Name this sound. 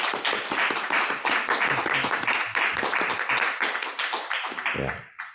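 applause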